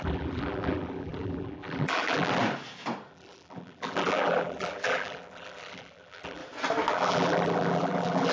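Skateboard wheels rolling on a concrete floor, broken by several sharp clacks and thuds as the board pops and strikes a low wooden box, the first about one and a half seconds in.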